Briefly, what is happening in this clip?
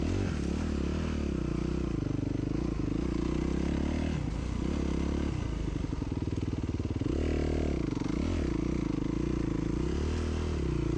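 Enduro dirt bike engine running continuously, revving up and falling back again and again as the bike is ridden off-road.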